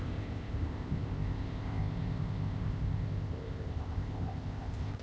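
A Geneva tram running: a low rumble with a steady hum from about half a second in until near the end, then the sound cuts out abruptly for an instant.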